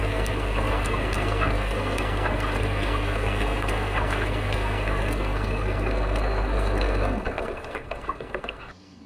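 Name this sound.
dishwasher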